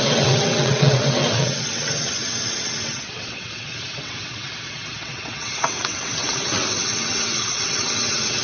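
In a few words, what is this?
trowel scraping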